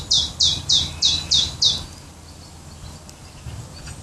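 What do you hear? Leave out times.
A songbird sings one long phrase.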